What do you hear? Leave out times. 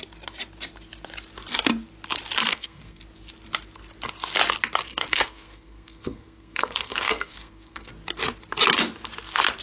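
Thin plastic slime cups crinkling as they are squeezed.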